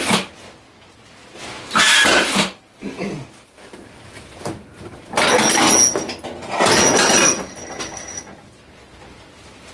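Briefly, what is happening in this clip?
Cordless brad nailer firing brads into old wooden trailer deck boards.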